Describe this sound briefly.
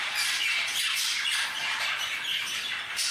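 A flock of budgerigars chattering and warbling without pause.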